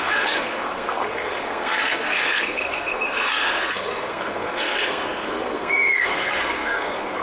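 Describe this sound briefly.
Several birds calling: short chirps and downward-sliding whistles repeating throughout.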